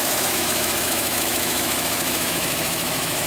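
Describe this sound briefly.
1973 Volvo 1800ES's four-cylinder engine running just after start-up, idling steadily.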